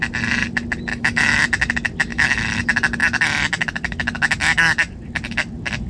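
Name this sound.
duck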